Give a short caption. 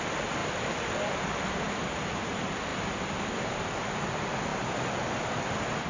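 Steady rushing of a swollen river in flood, fast brown water running high.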